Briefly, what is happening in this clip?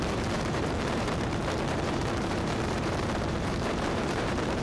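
Motorcycle engine running steadily at cruising speed under heavy wind rush on a handlebar-mounted microphone.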